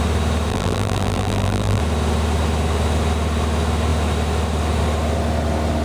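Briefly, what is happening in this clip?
Cessna 150H's four-cylinder Continental O-200 engine and propeller droning steadily, heard inside the small cabin with air rushing past.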